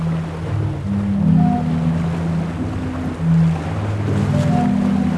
Istarska obala, Zadar, Croatia - sea organ